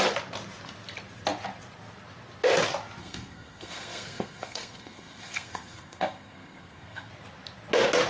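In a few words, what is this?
water bottle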